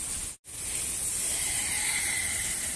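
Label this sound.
ambient noise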